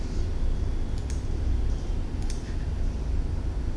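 Computer mouse clicking a few times: a close pair about a second in, one near the middle and one near the end, over a low steady hum.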